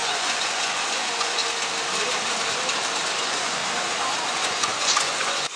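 Steady rain falling, heard through an open window as an even hiss.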